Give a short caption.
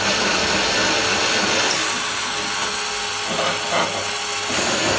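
Bosch bench drill press running steadily while drilling a metal plate.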